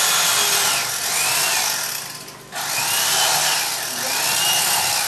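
Electric carving knife running, its motor whine rising and falling in pitch as the blade works. It dies away about two and a half seconds in, then starts again.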